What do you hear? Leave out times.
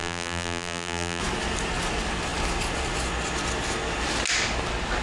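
Paintbrush sweeping aluminium chips off a steel milling-machine vise: faint scratching and light ticks over a steady low hum.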